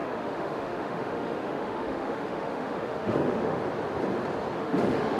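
Steady, echoing background din of a large indoor gymnastics arena, with two sudden louder swells about three seconds in and just before the end.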